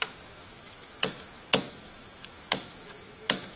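Stylus tapping and clicking on a tablet or pen-tablet surface while handwriting: about six faint, sharp clicks at uneven intervals.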